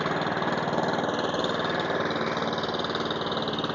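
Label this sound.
lawn mower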